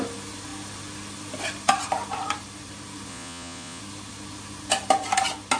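Steel spatula scraping and knocking against a steel pot and a ceramic bowl as thick cooked dal is scooped and poured out, in short clattering bursts about two seconds in and again near the end, over a faint steady hum.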